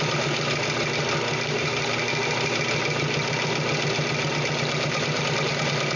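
Singer 241-12 industrial sewing machine, driven by its clutch motor, stitching steadily through thick layers of denim, with a rapid, even run of needle strokes over the motor's hum.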